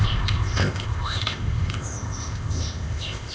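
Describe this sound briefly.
Metal spoon and fork clinking and scraping against a plate and bowl while eating, in scattered sharp clicks.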